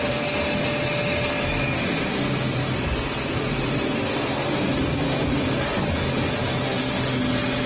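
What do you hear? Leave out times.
Maytag Satellite vacuum cleaner running while vacuuming, a steady whirring rush of motor and airflow.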